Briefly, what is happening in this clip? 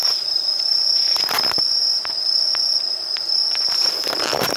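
Crickets trilling in one steady, unbroken high note.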